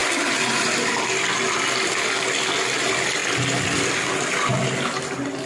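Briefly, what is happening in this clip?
Kohler rimless toilet flushing from a concealed cistern.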